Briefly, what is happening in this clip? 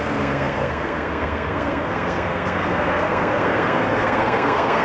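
Road traffic on a city street: cars passing one after another, the tyre and engine noise swelling and fading with each.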